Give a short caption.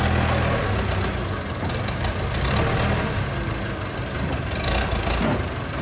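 JCB 3CX backhoe loader's diesel engine working under load.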